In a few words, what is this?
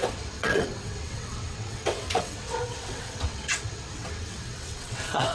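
laughter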